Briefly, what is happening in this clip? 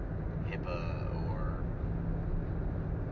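Steady low road and engine rumble inside a moving car's cabin.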